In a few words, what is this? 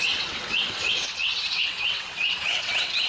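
bird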